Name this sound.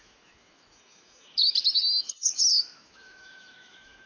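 songbird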